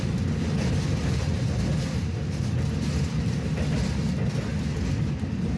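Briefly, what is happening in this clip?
Interior ride noise of a moving BKM 802E Belkommunmash electric transit vehicle: a steady low rumble from the running gear and road, with scattered brief rattles and clatters.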